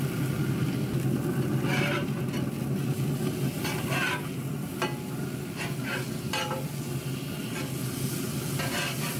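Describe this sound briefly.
Wagyu strip loin slices searing on a griddle plate at about 235 °C, sizzling steadily.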